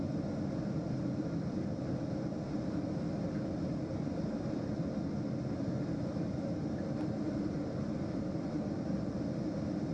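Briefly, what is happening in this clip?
Steady cabin noise inside a Boeing 777-200ER on approach: its Rolls-Royce Trent 800 turbofan engines and rushing airflow, heard from a window seat beside the engine.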